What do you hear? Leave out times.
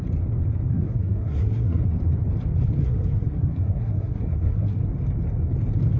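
Car driving over rough, potholed asphalt, heard from inside the cabin: a steady low road-and-engine rumble with a few faint clicks and knocks scattered through it.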